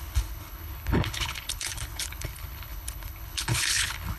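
Light clicks, taps and rustles of hands handling a ribbon bow and card stock on a craft mat, pressing the bow down onto the card. A louder, longer rustle comes near the end.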